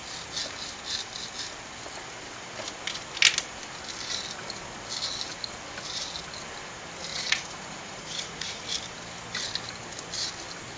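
Hand work on engine parts: short, irregular scratching and scraping, with a sharper click about three and a half seconds in and another about seven and a half seconds in.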